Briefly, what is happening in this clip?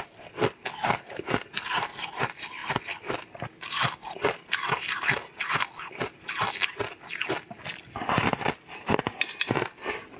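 Eating sounds from biting and chewing a large purple star-shaped cake: a continual run of sharp mouth clicks throughout.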